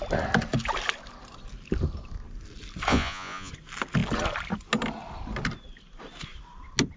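Fish thrashing and splashing in a landing net at the side of a boat, followed by irregular knocks and clatter as the net and gear are handled against the boat.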